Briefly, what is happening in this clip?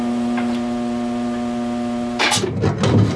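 Motor of an electric bead roller running with a steady hum while an aluminum panel is fed through.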